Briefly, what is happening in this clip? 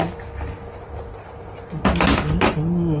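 Handling clicks and knocks as wires and connectors on an opened LCD TV chassis are worked by hand.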